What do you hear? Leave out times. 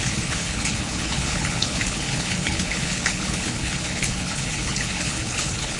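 Steady rain falling, with individual drops ticking sharply here and there throughout.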